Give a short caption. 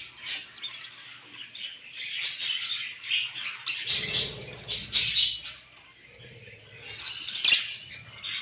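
A flock of caged budgerigars chattering, a dense, continuous stream of high chirps and warbles with only brief lulls.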